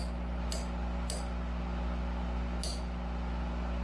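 Monarch 10EE lathe humming steadily under power, with four light metallic clicks in the first three seconds, made by metal tapping on the chucked stock while it is being trued to run true.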